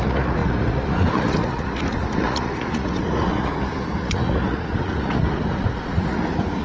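Steady low hum of a boat's Suzuki 175 outboard engines idling, under wind and water noise, with a few light clicks and knocks from the fishing gear being handled.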